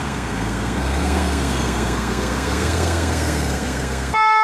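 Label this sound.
emergency siren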